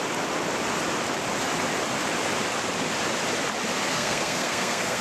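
Steady rushing of a fast-flowing stream, an even, unbroken wash of water noise.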